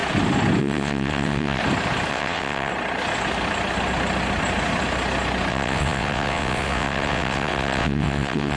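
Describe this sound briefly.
Maxxi Bimo Xtreme 2.0 rice combine harvester's engine running steadily as the machine is driven down off a truck and away, with irregular low rumbles that come and go several times.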